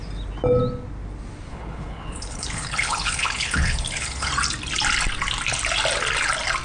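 A single knock against a glass bowl with a brief ring, about half a second in. Then water is poured from a glass jug over carrots into the glass bowl, splashing for about five seconds.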